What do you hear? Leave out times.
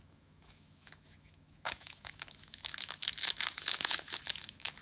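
Plastic wrapper of a trading-card cello pack crinkling and tearing as it is handled and opened.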